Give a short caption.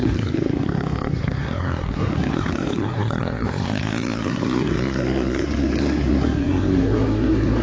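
Kawasaki KLX dirt bike's single-cylinder four-stroke engine running in low gear on a rough forest trail, heard from the rider's seat.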